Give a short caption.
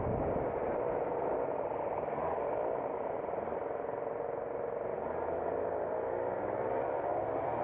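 Small scooter engine heard from the rider's seat, its pitch rising and falling as the throttle is opened and closed, over wind and road noise.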